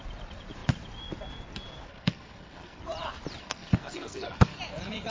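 Football kicked four times during play, sharp knocks a second or so apart, the last the loudest, among players' distant shouts.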